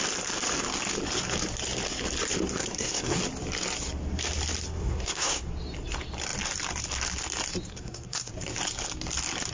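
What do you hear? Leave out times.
Plastic courier mailer bag crinkling and rustling as hands handle and open it, in irregular bursts.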